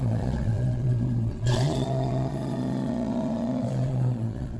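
1986 Ford Mustang GT's 5.0-litre V8 running loud, revved up sharply about two seconds in and held. The revs fall back near the end.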